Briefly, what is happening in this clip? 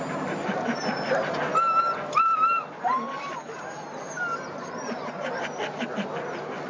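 Sled dogs yipping, whining and barking together.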